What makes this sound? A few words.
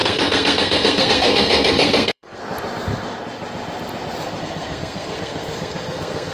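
hydraulic breaker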